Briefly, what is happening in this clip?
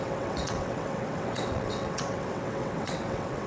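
Microneedle radiofrequency (MNRF) handpiece firing shot after shot against the skin of the face.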